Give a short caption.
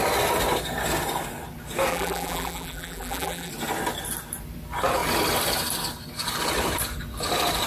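Chasing E-Reel tether winder's spool mechanism turning as yellow tether pays out: a faint mechanical whirring in short stretches with brief pauses between them.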